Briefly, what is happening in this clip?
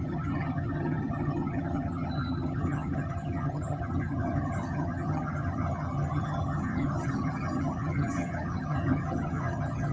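Mobile crane's engine running steadily, with an even, low-pitched drone and no breaks.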